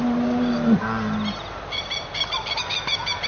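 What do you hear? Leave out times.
Aussie Red dairy cows mooing.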